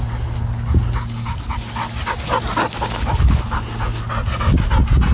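A Braque Français pointing dog panting with its mouth open, winded from running field drills.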